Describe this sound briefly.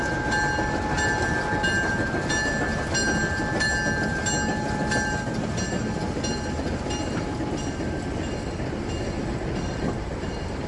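A 1946 ALCO S1 switcher and a 1955 ALCO FPA-4 diesel locomotive running and rolling slowly along the track: a deep, steady diesel engine rumble with the sound of wheels on rail.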